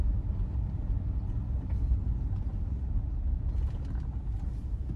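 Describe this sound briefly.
Steady low rumble of a vehicle in motion.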